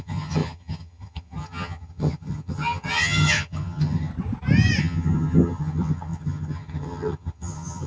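A young child's high-pitched squeal, a long one about two and a half seconds in and a shorter one about four and a half seconds in, over a low rumble.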